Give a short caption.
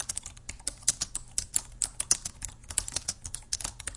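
Typing on a pink Jelly Comb Bluetooth keyboard with round keycaps.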